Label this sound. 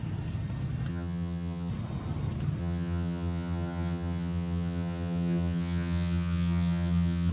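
rumble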